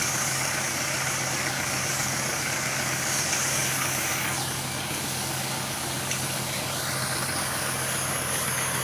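Diesel engine of a truck-mounted borehole drilling rig running steadily at constant speed while the newly drilled well is flushed.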